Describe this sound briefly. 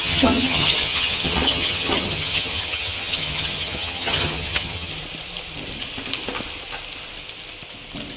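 Hot spiced oil in a pan sizzling and crackling as pieces of jackfruit and mango are dropped in by hand for pickle.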